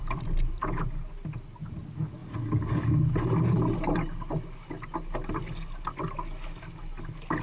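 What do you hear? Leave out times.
Red canoe moving down a shallow river, water splashing and lapping against its hull.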